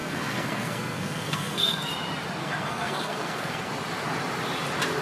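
Steady roadside traffic noise, with a couple of short metallic clinks from stainless-steel food containers, about one and a half seconds in and again near the end.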